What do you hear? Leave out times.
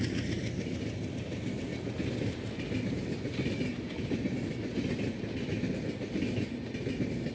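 An express train's passenger coaches passing close at speed, with a steady rumble and the clickety-clack of wheels over the rail joints.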